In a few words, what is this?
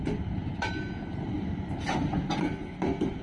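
train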